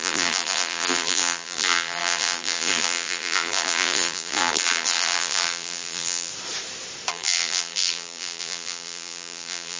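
Irregular plastic clicks and taps as a small plastic intercom mount is pressed, slid and repositioned on a motorcycle helmet's hard shell. The clicks are thickest in the first five seconds, come again a few times around seven and a half seconds, then die away.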